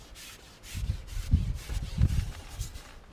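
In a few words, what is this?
fishing pole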